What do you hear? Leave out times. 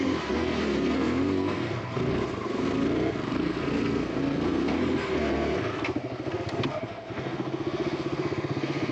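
Big-bore Kawasaki KLX single-cylinder four-stroke dirt bike (170 cc kit, BBR exhaust) running under the rider, its revs rising and falling over and over as the throttle is worked over rough trail.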